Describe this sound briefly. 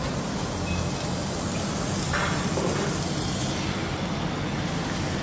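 Steady background noise with a low hum.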